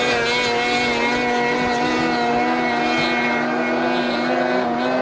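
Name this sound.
snowmobile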